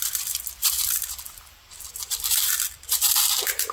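Coarse rock salt sprinkled from a small plastic tub onto soft drained curd cheese: a faint, crisp, grainy rustle in a few short spells.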